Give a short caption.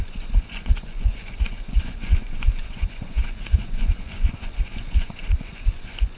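Cannondale Trail 7 mountain bike ridden over a bumpy dirt trail: a continuous rumble of tyre noise and frame rattle, with many irregular low thumps from the rough ground and wind noise on the microphone.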